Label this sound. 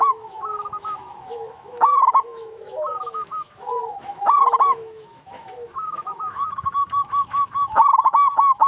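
zebra dove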